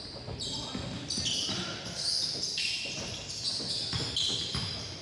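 Basketball game on a hardwood gym floor: a ball bouncing as it is dribbled, and sneakers squeaking in short high-pitched chirps as players cut and stop.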